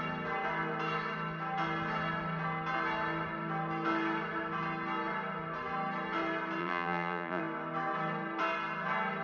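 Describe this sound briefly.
Full peal of a village church's four swinging bells, tuned e' g' a' c'', ringing together.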